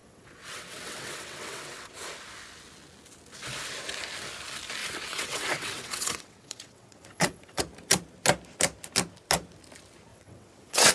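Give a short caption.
Hands squishing, pressing and stretching slime, some of it filled with foam beads. It makes runs of crackling and sharp popping clicks, with softer squelching stretches between.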